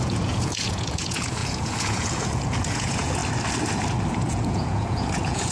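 Three-legged golden retriever splashing through shallow river water as she wades out after a floating retrieving dummy: irregular sloshing splashes.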